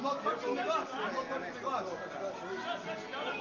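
Several people talking over one another: loud, indistinct group chatter.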